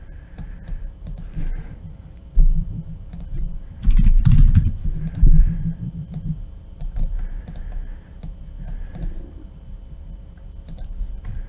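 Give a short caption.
Computer keyboard typing and mouse clicks, scattered and faint.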